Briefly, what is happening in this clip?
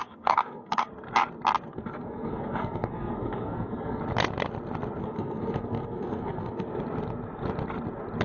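Ride noise of a bicycle picked up by a camera mounted on the handlebars: steady tyre and road rumble.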